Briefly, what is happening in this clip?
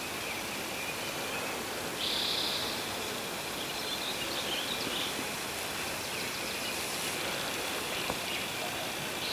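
Outdoor ambience.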